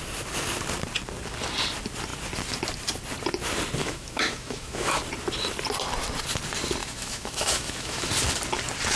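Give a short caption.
Close-miked chewing and biting of food, with frequent short wet mouth clicks.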